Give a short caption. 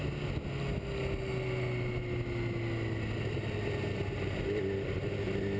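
Motorcycle engine running under way.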